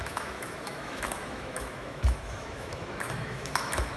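Table tennis ball clicking off bat, table and floor at irregular intervals, with one much louder low thump a little over two seconds in.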